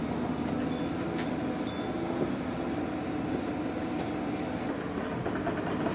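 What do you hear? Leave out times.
Caterpillar excavator's diesel engine running steadily.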